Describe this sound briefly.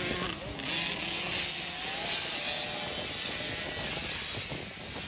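Junior 50cc two-stroke motocross bikes racing on a dirt track, their small engines revving up and down as the riders accelerate.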